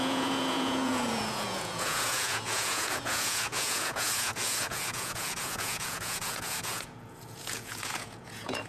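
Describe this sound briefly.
X-Carve CNC router's spindle running with a V-bit engraving an aluminum plate, a steady whine over the cutting and dust-collection noise.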